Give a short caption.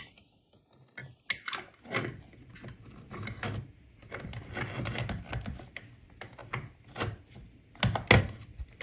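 Irregular clicks, taps and knocks of hard plastic and metal parts as a radio box is handled and pressed into place on an RC car's chassis.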